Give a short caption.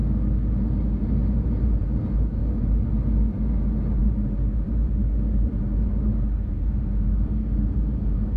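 Road noise inside a moving car's cabin at highway speed.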